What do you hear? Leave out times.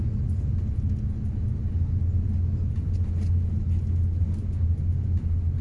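Steady low rumble of a passenger train running at speed, heard from inside the carriage, with a few faint clicks.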